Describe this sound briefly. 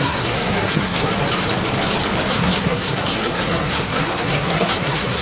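1884 Brown & Sharpe milling machine, belt-driven from steam power, running with a steady dense mechanical clatter of fine rapid clicks while a gear is cut on its dividing head.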